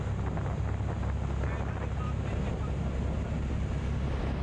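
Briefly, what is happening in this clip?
Boat engine running steadily with wind buffeting the phone's microphone, a continuous low rumble.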